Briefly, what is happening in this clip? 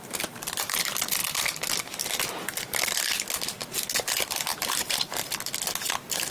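Foil wrapper of a Yu-Gi-Oh! booster pack crinkling and being torn open by hand.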